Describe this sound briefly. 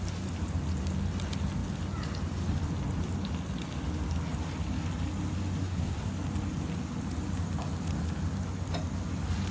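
Hot oil sizzling steadily in a frying pan as breaded sausage and cheese skewers shallow-fry to brown, with scattered small pops.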